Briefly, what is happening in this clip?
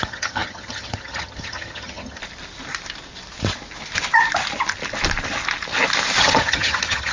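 Three-week-old cocker spaniel puppies eating their first solid food together from a metal bowl: wet lapping and chewing with many small clicks and knocks against the bowl, and rustling of the newspaper under them.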